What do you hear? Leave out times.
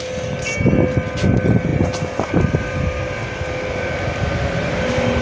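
Double-decker bus with a steady whirr of several fixed tones.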